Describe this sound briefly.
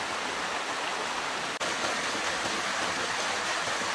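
Small jungle waterfall and rocky stream rushing.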